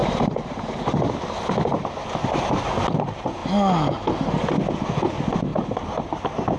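Alpine slide sled running down its concrete track: a steady rumbling scrape with many irregular clacks and knocks as the sled rides over the track.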